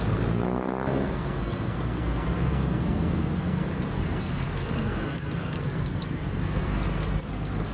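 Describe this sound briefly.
City street traffic: a steady low rumble of passing cars.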